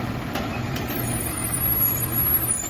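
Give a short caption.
Autocar WX garbage truck's engine running as the truck moves along.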